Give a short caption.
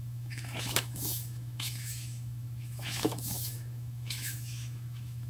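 Pages of a hardcover art book being turned and a hand brushing across the glossy paper: several brief, soft rustles over a steady low hum.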